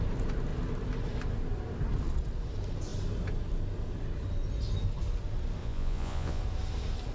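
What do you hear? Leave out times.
Car on the move heard from inside the cabin: a steady low rumble of engine and tyre noise, with a few faint clicks and rattles.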